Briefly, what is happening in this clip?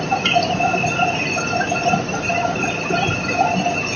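Chicken pieces sizzling in a pot over a gas burner as they are stirred with a wooden spoon, over a steady faint high whine.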